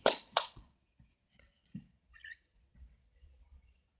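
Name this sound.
football kick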